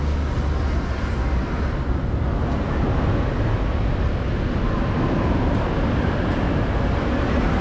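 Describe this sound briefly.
Steady traffic and road noise of a car driving slowly along a city street, a constant low rumble and hiss.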